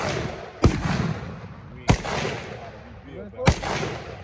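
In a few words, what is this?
gunshot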